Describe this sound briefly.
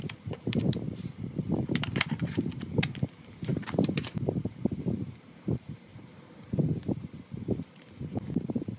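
Clear plastic packaging crinkling and rustling in irregular bursts as it is handled and opened, with many sharp clicks and taps among the rustles.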